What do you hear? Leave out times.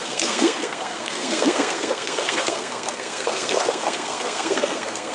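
Small lake waves lapping against stones at the shoreline, a continuous run of irregular little splashes and gurgles.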